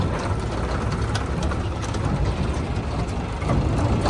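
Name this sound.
tractor engine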